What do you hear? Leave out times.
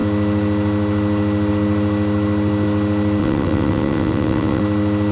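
A steady electrical hum made of several constant tones, unchanging throughout.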